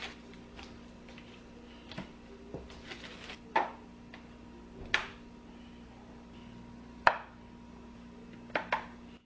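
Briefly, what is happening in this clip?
Small fridge magnets clicking onto a stainless steel refrigerator door one at a time, about six sharp clicks spread out, with soft rustling of plastic packaging between them.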